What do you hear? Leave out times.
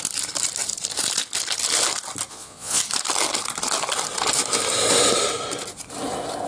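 A foil trading-card pack wrapper being torn open and crinkled, with cards rustling and clicking as they are handled.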